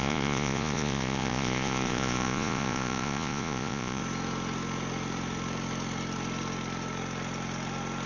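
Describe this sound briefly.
1986 Wheel Horse 417A garden tractor's Kohler engine running.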